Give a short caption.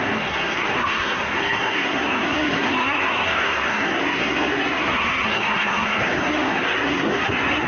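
Dump truck driving on a paved road, heard from inside the cab: a steady engine drone mixed with road and wind noise.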